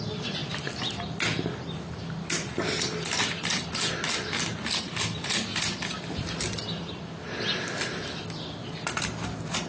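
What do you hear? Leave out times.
Small sharp clicks of a screwdriver working the terminal screws of modular circuit breakers, with the plastic breaker housings and box handled.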